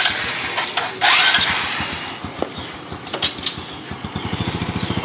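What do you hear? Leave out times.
A small Honda step-through motorbike's single-cylinder four-stroke engine running and pulling away, its steady drone slowly fading as it rides off.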